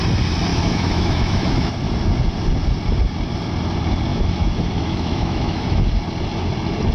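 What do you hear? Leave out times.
John Deere tractor's diesel engine running steadily under load.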